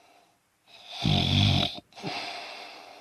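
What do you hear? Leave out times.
Loud, regular snoring.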